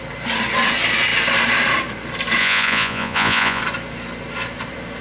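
Sheet-metal pieces and a steel square sliding and scraping across a metal workbench top in two stretches, then a few sharp metallic clinks about three and a half seconds in.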